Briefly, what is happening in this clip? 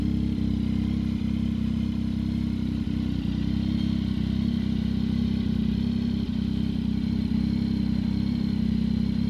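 2023 Yamaha MT-09's inline three-cylinder engine idling steadily through an SC Project CR-T carbon slip-on exhaust with a cat-delete link pipe.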